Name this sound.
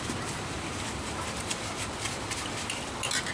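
spray paint can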